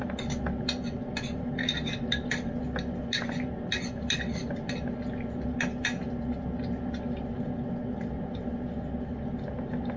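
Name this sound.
spoon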